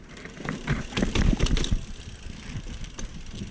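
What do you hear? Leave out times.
Mountain bike rolling over sandstone slickrock: a low steady rumble of tyres and ride noise.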